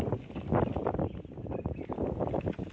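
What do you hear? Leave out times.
Wind buffeting the phone's microphone: a loud, gusting rush that keeps rising and falling.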